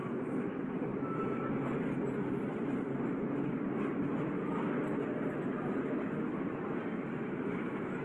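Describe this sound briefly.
Vintage R1–R9 'Arnine' New York City subway cars running past a station platform: a steady, loud rumble of steel wheels on rail.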